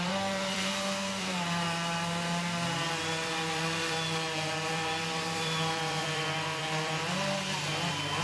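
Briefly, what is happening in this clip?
STIHL two-stroke chainsaw running at high revs, its pitch dipping and recovering as it cuts into a large White Fir log round.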